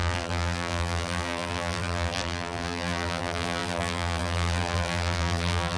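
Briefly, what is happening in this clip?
Small motor boat's engine running steadily as it approaches, a low hum over a hiss of water and air.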